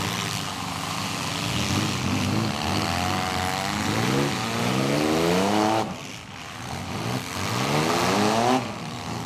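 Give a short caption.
Several compact demolition-derby cars' engines revving hard, pitch climbing and dropping again and again as the cars accelerate and back up, with occasional knocks of cars colliding.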